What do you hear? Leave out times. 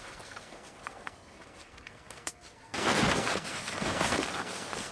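Plastic tarp ground sheet crinkling and rustling as it is spread and smoothed out by hand, in irregular loud bursts with a few quieter stretches and a couple of sharp clicks.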